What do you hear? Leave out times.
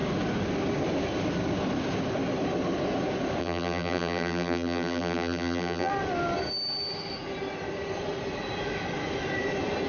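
Empty CSX autorack freight cars rolling past at close range: a continuous rumble and rattle of the cars with steady, high-pitched wheel squeal held over it.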